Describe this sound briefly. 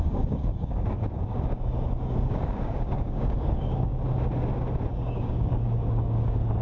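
Motorcycle engine running steadily while riding, with wind rushing over the microphone.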